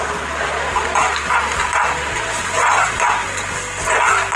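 Metal spoon stirring oats cooking in water in a steel pan, with short scrapes against the pan about once a second over a steady hiss of the simmering pot.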